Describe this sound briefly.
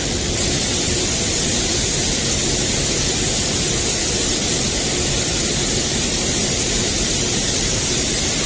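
Steady hiss of a misting system spraying fine fog from overhead nozzles, over a low, even rumble of machinery.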